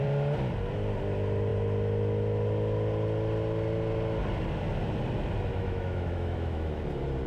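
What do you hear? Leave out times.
Kawasaki Z900 motorcycle's inline-four engine under way at low speed, its revs rising through each gear and dropping at the shifts.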